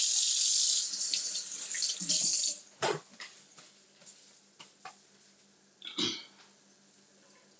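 Kitchen tap running while hands are washed under it, for about three seconds, then shut off. A few faint clicks and a brief knock follow.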